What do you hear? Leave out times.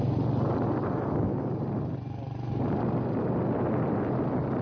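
Two-wheel hand tractor's single-cylinder diesel engine running steadily while under way.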